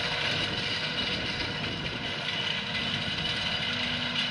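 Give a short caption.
John Deere 8345R tractor's diesel engine running steadily under load while it pulls a disc-and-tine cultivator through stubble, mixed with a dense, even noise from the implement working the dry soil.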